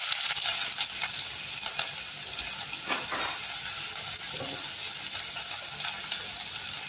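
Chopped onion sizzling in hot oil and ghee with cumin and mustard seeds in a stainless steel pressure cooker pan. The sizzle starts sharply as the onion goes in, then settles into a steady, slightly softer frying hiss.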